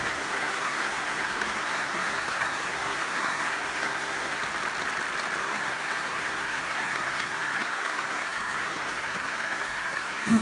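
Large arena crowd applauding steadily, a dense even clatter of many hands. Near the end there is a brief, louder burst close to the microphone.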